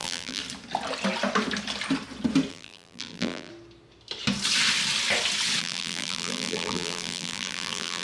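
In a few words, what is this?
water tap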